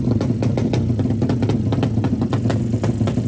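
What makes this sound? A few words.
motorcycle engine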